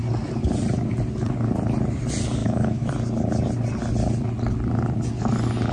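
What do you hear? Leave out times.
Kitten purring steadily while it is stroked on a person's lap, the low purr swelling and easing with its breathing.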